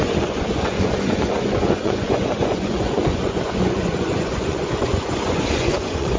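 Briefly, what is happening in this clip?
Motorcycle engine running at a steady cruise, with wind buffeting the microphone.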